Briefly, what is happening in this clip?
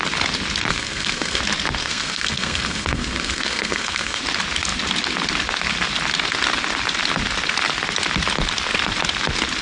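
Rain pattering on an umbrella and forest leaves: a steady hiss of rain with many separate drop hits at irregular intervals, some of them much louder and sharper.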